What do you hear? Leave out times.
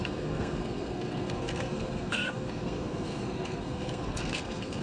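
Airbus A320 cabin noise while taxiing: the engines' steady low rumble and hum.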